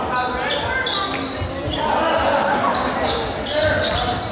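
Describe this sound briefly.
Basketball bouncing on a hardwood gym floor, with short high squeaks of sneakers and crowd voices echoing in the gym.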